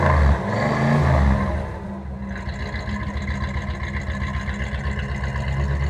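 Jeep J20's carbureted 5.9-litre AMC 360 V8 being revved, the revs falling away about half a second in and rising once more around a second in, then dropping to idle about two seconds in with an even pulse of the firing: the classical V8 sound.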